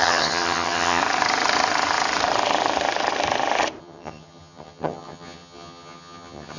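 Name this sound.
money counter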